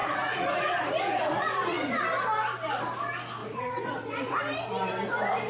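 Many children's voices chattering and calling out over one another, a dense steady hubbub of kids at play.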